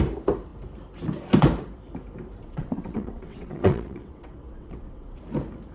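Hollow plastic knocks and clunks from a toy quad's plastic rear wheel being pushed and seated onto its axle. There are several separate knocks, and the loudest pair comes about a second in.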